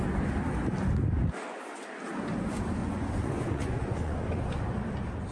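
Wind buffeting a handheld microphone outdoors over street noise, a steady low rumble that drops out briefly about one and a half seconds in.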